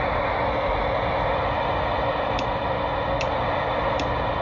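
Steady receive static from a CB radio's speaker, a hiss passed through the linear amplifier's receive preamp. Faint sharp ticks come in about every 0.8 seconds from halfway through.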